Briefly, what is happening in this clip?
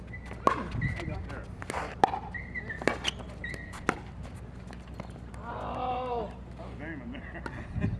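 Pickleball rally.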